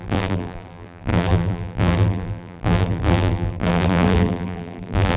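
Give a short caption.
Daytime fireworks display.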